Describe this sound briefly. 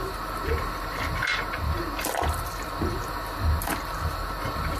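Dried mantı pasta being dropped into a pot of boiling water: irregular small clicks and splashes.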